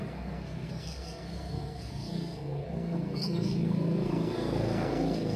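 A motor vehicle's engine running, a low steady rumble that grows louder about halfway through.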